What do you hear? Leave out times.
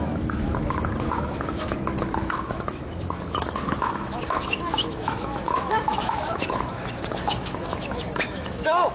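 Irregular hollow pops of pickleball paddles hitting plastic balls on nearby courts, with players' voices and chatter around them.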